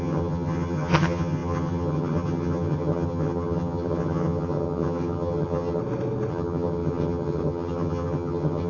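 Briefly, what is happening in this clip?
Bicycle riding along a path: steady rolling noise of the tyres with a few short knocks from bumps.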